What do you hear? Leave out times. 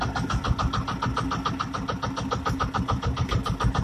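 Small inboard engine of an outrigger fishing boat running steadily, with fast, even firing pulses.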